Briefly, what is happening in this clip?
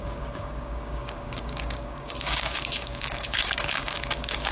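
Plastic wrapper of a Panini Contenders basketball card pack being torn open and crinkled in the hands.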